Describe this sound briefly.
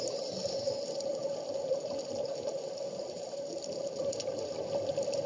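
Underwater ambience on a scuba dive.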